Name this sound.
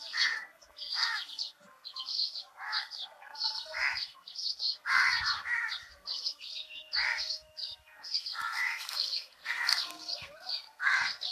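crow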